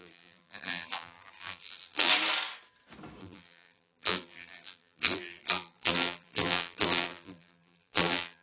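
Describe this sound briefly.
A screwdriver and a pry bar clanking and scraping against the metal case of a small biometric pistol safe as its lid edge is pried at, in irregular runs of sharp metallic knocks with short pauses between.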